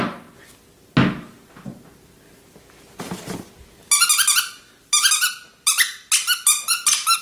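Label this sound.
squeaky toy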